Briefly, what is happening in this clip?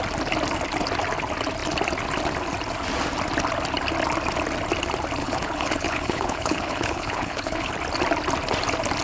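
Kelkay Harlow two-tier garden water fountain running, thin streams of water falling from each tier's rim and splashing into the basins below in a steady trickle.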